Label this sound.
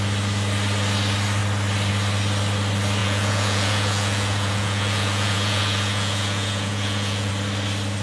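fire truck siren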